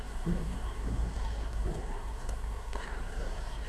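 Several faint computer-mouse clicks over a low steady hum.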